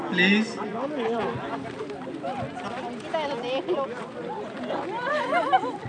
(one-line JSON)
{"title": "Koyna Hostel, Vasant Kunj, and 6 Park, Jawaharlal Nehru University, New Delhi, Delhi, India - 12 Lohri Festival", "date": "2016-02-12 01:04:00", "description": "Recording of a Lohri festival at JNU University\nZoom H2n + Soundman OKM", "latitude": "28.54", "longitude": "77.16", "altitude": "258", "timezone": "Asia/Kolkata"}